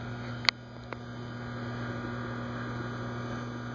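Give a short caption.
A steady low electrical hum.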